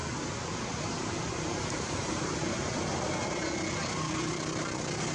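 Steady hum and rumble of a motor vehicle running, getting a little louder through the stretch.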